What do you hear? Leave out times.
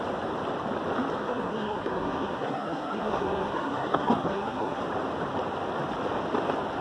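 Steady, faint rush of a flowing river.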